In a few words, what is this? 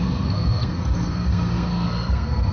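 insect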